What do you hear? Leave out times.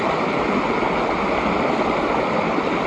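Shallow snowmelt creek running over rocks in small riffles: a steady, even rush of flowing water.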